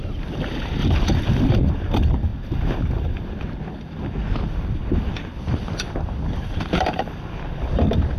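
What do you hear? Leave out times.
Wind buffeting the microphone on an open boat deck, broken by several sharp knocks and clunks of gear being handled on the boat's deck.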